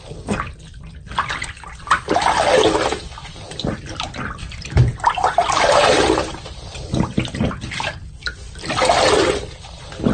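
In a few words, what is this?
sponge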